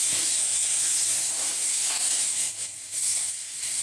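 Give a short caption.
A person in clothing being dragged by the legs across a wooden parquet floor: a scraping, rustling noise that swells and eases with each pull.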